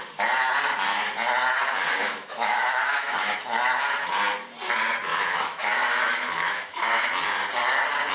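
Pigs squealing loudly and almost without pause, the calls overlapping and breaking off briefly about once a second.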